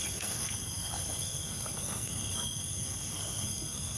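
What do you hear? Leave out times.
Insect chorus holding several steady high-pitched tones over a low rumble.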